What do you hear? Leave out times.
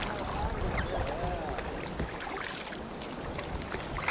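Water splashing and rushing along a sailing kayak's hull through waves, with a few sharper splashes and wind buffeting the microphone.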